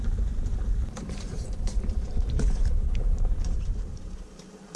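A low rumble with scattered light clicks and knocks. The rumble drops away about four seconds in.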